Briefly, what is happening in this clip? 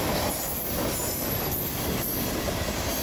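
Freight cars of a Wisconsin Southern train rolling past: a steady, loud rumble of steel wheels on rail, with a few short knocks along the way.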